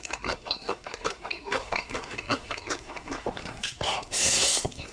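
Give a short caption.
Close-miked mouth sounds of a person eating: moist chewing of whole-block Spam with a steady stream of small wet clicks.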